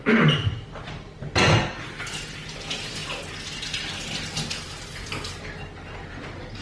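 Kitchen mixer tap running into a steel sink as hands are rinsed under it, for about four seconds, stopping shortly before the end. A sharp knock comes just before the water starts.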